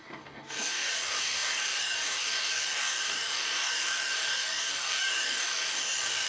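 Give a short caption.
A few light clicks and scrapes.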